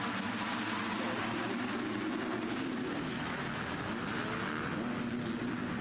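Several motocross bike engines revving hard together, their pitch rising and falling as they race past.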